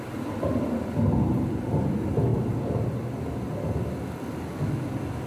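Microphone handling noise as the mic and its gooseneck stand are bent and adjusted: low rumbling and bumping that starts about half a second in, loudest soon after.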